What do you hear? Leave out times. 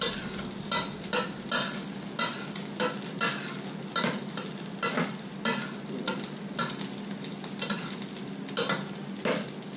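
Stirring rice in a stainless steel pot.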